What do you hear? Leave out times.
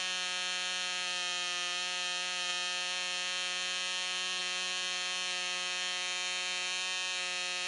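Cox .049 two-stroke glow engine running with its propeller spinning, a loud, steady, high-pitched buzz.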